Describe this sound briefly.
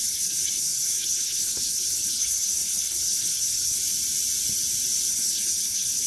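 Western diamondback rattlesnake rattling its tail.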